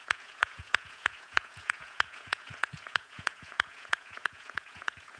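Audience applauding, with one nearby pair of hands clapping loudly and evenly about three times a second over the steady clapping of the crowd.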